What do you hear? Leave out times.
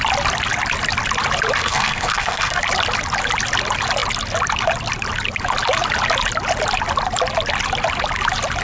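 Water trickling and splashing steadily, a dense fine crackle of small drops without let-up.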